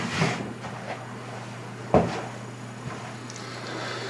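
Handling noises of someone rummaging for something: a brief rustle at the start, then a single sharp knock about two seconds in, over a faint steady low hum.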